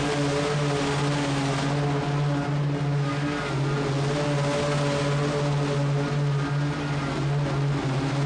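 Small gasoline engine of lawn equipment running steadily, its pitch wavering slightly.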